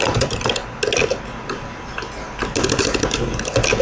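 Computer keyboard typing: a few key clicks, a pause of about a second and a half, then a quick run of keystrokes.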